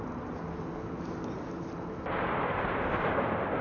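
Steady noisy rumble of an explosive volcanic eruption venting ash, with no distinct blasts. About two seconds in it cuts abruptly to a louder stretch of the same kind of rumble.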